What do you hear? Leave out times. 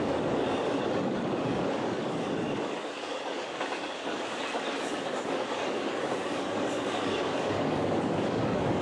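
Norfolk Southern intermodal freight train passing close by: steady noise of the cars' wheels rolling over the rails as flatcars loaded with truck trailers and containers go by.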